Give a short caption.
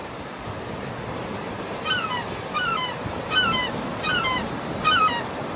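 Waves washing on the shore, a steady surf noise.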